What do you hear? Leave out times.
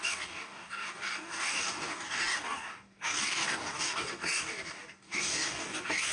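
1/16-scale RC Toyota Land Cruiser 80's small electric motor and gear train whining as it drives, the pitch rising and falling with the throttle and stopping and restarting many times.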